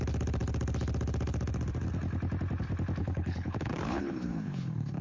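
Kawasaki Versys 650's parallel-twin engine idling through a complete Akrapovic exhaust system, then blipped twice, the revs rising and falling quickly, once about four seconds in and again near the end.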